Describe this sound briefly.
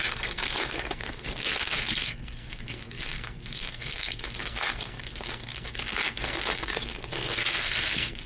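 Foil trading-card pack wrappers being torn open and crinkled by hand, in repeated irregular crackly bursts.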